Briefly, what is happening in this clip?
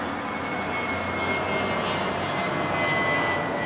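Twin-engine Airbus A320-family jet airliner passing low overhead, a steady jet engine roar that swells gradually, with a high turbine whine that slowly falls in pitch as the plane goes by.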